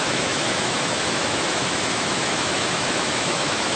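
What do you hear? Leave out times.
Waterfall rushing, a steady even roar.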